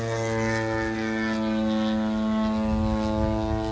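Extreme Flight Laser radio-controlled aerobatic plane in flight, its motor and propeller giving a loud, steady droning note that holds its pitch.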